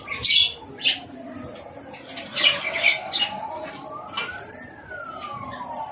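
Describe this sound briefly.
Outdoor ambience of birds chirping in short bursts.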